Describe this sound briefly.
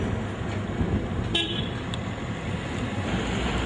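Street traffic: a steady low engine rumble.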